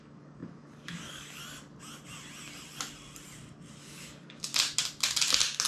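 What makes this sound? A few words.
pry tool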